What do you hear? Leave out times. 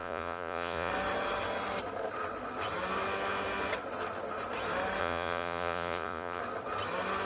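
Automatic roti-making machine's motors whirring.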